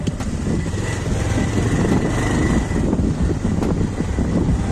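A small two-wheeler riding over a rough dirt road: a steady engine drone under wind buffeting on the microphone and the rattle and rumble of the road surface.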